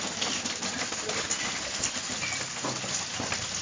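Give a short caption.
Rain falling on a koi pond's water: a steady patter of many small drops hitting the surface.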